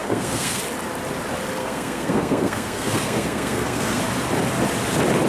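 Steady rush of wind on the microphone and water along the hull of a passenger ferry under way at speed, with the boat's engine running underneath.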